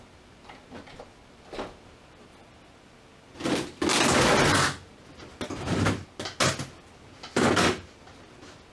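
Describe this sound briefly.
Handling noises as a flexible plastic air duct is fitted at a window: a few light knocks.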